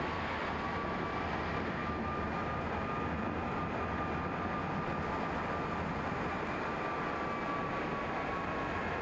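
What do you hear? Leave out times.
Tram running along the street, heard from inside the car: a steady rolling rumble and rattle with a thin whine that slowly drops in pitch and rises again.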